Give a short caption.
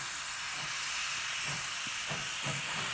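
Baldwin steam locomotive working slowly under steam: a loud, continuous hiss of steam venting low at its sides.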